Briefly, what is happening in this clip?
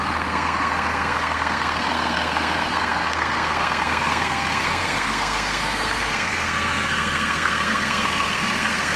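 Cummins ISC diesel engine of a Blue Bird CS transit bus idling steadily, heard close behind the bus, with a steady high whine over it through most of the stretch.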